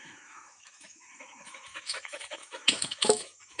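Mostly quiet at first, then from about halfway a dog's faint panting and scattered crunching in dry leaf litter, with a few louder crackles near the end.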